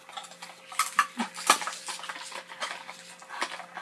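Scattered small clicks and rustles of people eating and drinking fast food: paper wrappers being handled and a plastic straw worked in a soda cup lid, with a cluster of sharper clicks about a second in.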